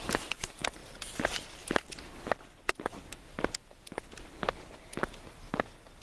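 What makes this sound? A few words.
footsteps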